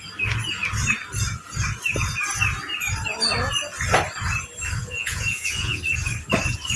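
Small birds chirping, with short calls repeating several times a second. Under them is a faint low thudding at about three beats a second.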